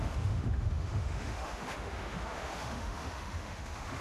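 Strong gusting wind buffeting the microphone with a heavy uneven rumble, over the noise of choppy reservoir water breaking in waves.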